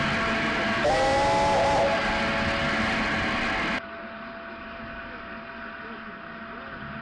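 Steam locomotive 71000 'Duke of Gloucester', a BR Standard Class 8 Pacific, blowing off steam with a loud hiss, and a short whistle blast of about a second starting half a second in. The loud hiss cuts off suddenly about three and a half seconds in, leaving a quieter steady hiss from the engine.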